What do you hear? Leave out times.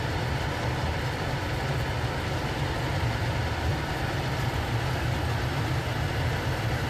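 Konnyaku reducing in a bubbling sauce in a stainless-steel saucepan on a gas stove: a steady low rumble under a soft bubbling hiss.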